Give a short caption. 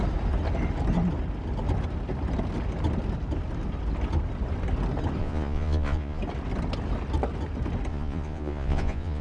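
Inside the cab of a four-wheel-drive vehicle driving slowly over a rough, potholed dirt track: a steady low engine and road rumble with the body and loose parts rattling and knocking over the bumps.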